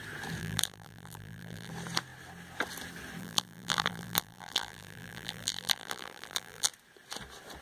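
Glossy pages of a printed sales catalogue being turned by hand: a string of irregular sharp paper snaps and rustles.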